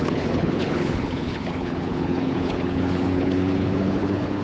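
Shallow surf washing over sand at the water's edge, with wind on the microphone and a steady low engine hum.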